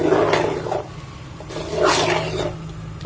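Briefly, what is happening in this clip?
A spoon stirring thick harees in a pot.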